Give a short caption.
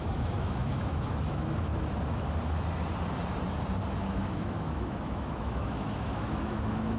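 Road traffic: cars passing close by, with a steady low rumble.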